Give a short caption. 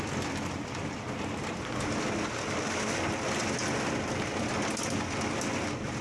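Heavy rain pouring onto a wooden deck and the window glass, heard from inside, with the sharp taps of hailstones striking now and then.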